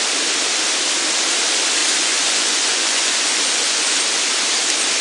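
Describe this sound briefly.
Wind rustling through the leaves of broadleaf forest trees.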